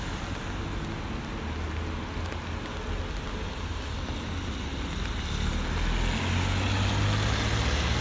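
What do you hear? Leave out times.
Road traffic passing on a wet street in the rain.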